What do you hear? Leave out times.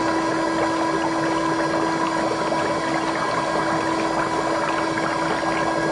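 Electric foot spa running: a steady motor hum with water bubbling and a crackly fizz from the foam around the feet.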